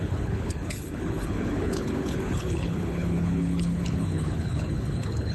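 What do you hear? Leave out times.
Light clinks of a metal spoon against clam shells and a clay pot as steamed clams are stirred in their broth, over a steady low rumble of street traffic that grows slightly louder mid-way as an engine passes.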